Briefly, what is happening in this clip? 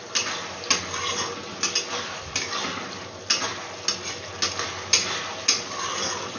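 Spatula stirring a simmering potato-and-parwal curry in an iron kadhai.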